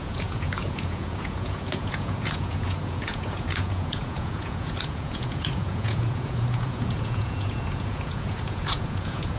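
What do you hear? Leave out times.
Cats eating dry kibble: faint, irregular crunches and clicks of chewing and of kibble against the bowls, over a faint low hum.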